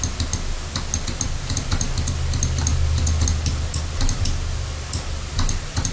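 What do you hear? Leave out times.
Scattered light clicks from a computer mouse over a low, steady hum.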